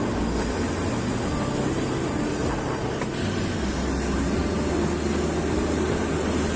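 Narrow-gauge train running, a steady rumble and rattle of the carriages on the track.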